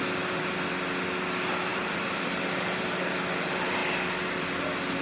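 Large gantry CNC router for wood and foam running: a steady mechanical hiss with a low multi-tone hum underneath. The hum stops just before the end while the hiss goes on.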